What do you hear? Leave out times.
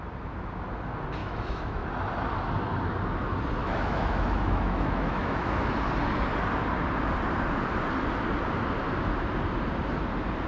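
Road traffic: cars passing one after another along the street.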